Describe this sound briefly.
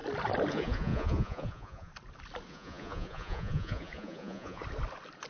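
Double-bladed kayak paddle dipping and pulling through calm river water. Three louder splashing strokes stand out, with quieter water sounds between them.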